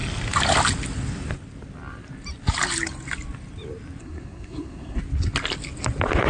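Shallow water splashing and sloshing as a hand reaches in among weeds and grabs a small fish: a few short splashes early on the way in, then a quick run of sharper splashes, loudest near the end.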